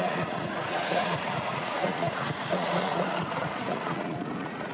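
Eurocopter helicopter with a Fenestron ducted tail rotor in flight: steady turbine and rotor noise over a fast, even pulsing from the main rotor blades.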